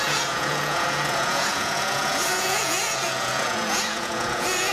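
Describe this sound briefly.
Radio-controlled off-road buggy's engine running at high revs on a dirt track, its pitch rising and falling as it accelerates and slows through the corners and jumps.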